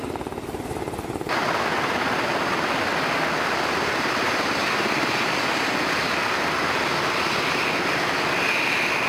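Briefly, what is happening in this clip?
Several UH-60 Black Hawk helicopters running close by as they come in to land, a steady din of rotor beat and turbine noise.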